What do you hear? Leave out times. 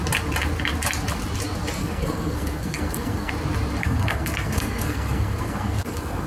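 Oiled fingers patting and spreading msemen dough thin on a granite countertop: soft, irregular little slaps, taps and squishes.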